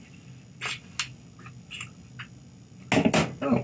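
A new wallet's packaging being opened by hand: a few short, scattered rustles and clicks, then a louder burst of handling noise near the end.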